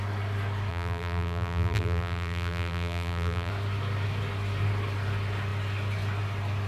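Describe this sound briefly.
Steady electric hum with a hiss of moving water over it, typical of an aquarium pump running continuously.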